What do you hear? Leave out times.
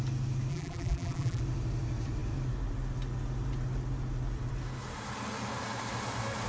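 A 1966 Dodge Dart GT's engine running at a steady cruise with road noise, heard from inside the cabin as a loud, even drone.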